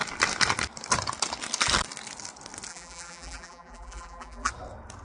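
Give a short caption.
Crunchy snack being eaten close to the microphone.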